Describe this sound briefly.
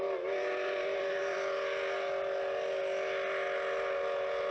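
Steam locomotive whistle sounding a short blast.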